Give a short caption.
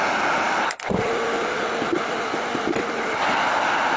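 Handheld electric heat gun running, a steady blowing hiss.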